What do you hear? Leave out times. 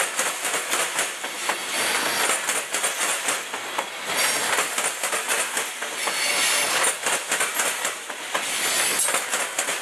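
Freight train of hopper cars rolling past at close range.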